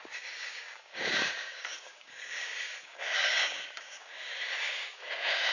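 A person breathing audibly close to the microphone, about one breath a second, with a low thud about a second in.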